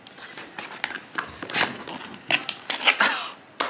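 Unboxing a cardboard product box: small clicks and scrapes as a blade slits the tape, then rustling and louder scraping about three seconds in as the box is opened.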